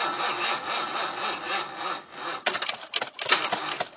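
1984 Mercury Marquis being cranked from cold: the starter turns the engine over with an even pulsing rhythm for about two seconds without it catching. Then the cranking stops and gives way to rapid clicking, several a second, as the run-down battery gives out.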